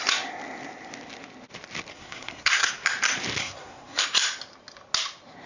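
Walther PDP pistol being reassembled, its steel slide going back onto the frame: a handful of sharp metallic clicks and clacks spread over a few seconds, with handling noise between them.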